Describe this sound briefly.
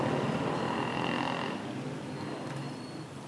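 Street traffic: small motorcycle-type engines and cars passing, their running sound rising and fading in swells.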